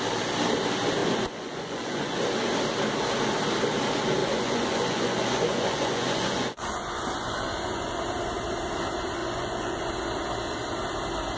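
Diamond floor grinder running on a concrete slab: a loud, steady grinding noise that starts abruptly about half a second in. About six and a half seconds in it cuts to a slightly different steady machine noise, which stops abruptly near the end.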